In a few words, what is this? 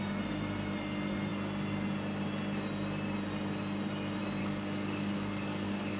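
washing machine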